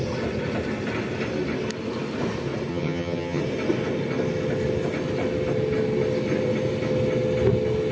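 Diesel boat engine running steadily, a loud continuous drone with a wavering hum in it.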